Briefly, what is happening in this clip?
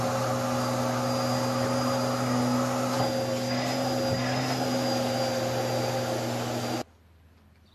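A steady motor drone with a held high whine.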